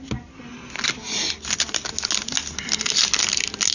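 Foil wrapper of an NBA Hoops trading-card pack being torn open and crinkled by hand: a run of sharp crackles that starts about half a second in and grows louder, loudest near the end.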